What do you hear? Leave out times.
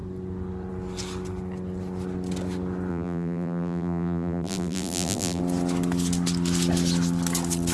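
A red-nose pit bull puppy and a larger white dog play-wrestling.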